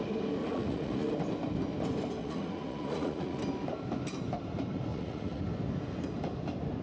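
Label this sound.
train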